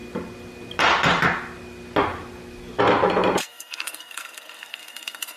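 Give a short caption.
Scattered clicks, taps and knocks of metal and wood as a cast-iron Stanley Bailey No. 4 hand plane is reassembled: the wooden handle and knob set on and their brass screws driven with a screwdriver.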